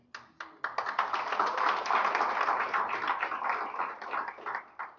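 Audience applauding: a few scattered claps at first, then dense clapping from about a second in that thins out and stops near the end.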